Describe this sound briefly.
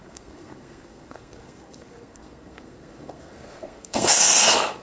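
Steam iron (Rowenta Perfect Steam) hissing in short bursts while pressing quilt seams open.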